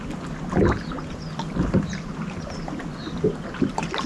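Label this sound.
boat on water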